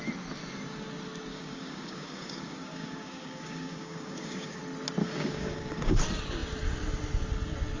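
Steady faint hum of a distant motorboat engine. About five and a half seconds in there is a sudden swish with a falling whir from the fishing rod and baitcasting reel, and after it wind buffets the microphone.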